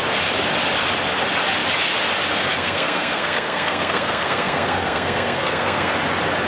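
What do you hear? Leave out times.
Demolition excavator with a hydraulic crusher attachment breaking up a concrete building. It makes a dense, steady clatter of crunching concrete and falling rubble, with the machine running underneath.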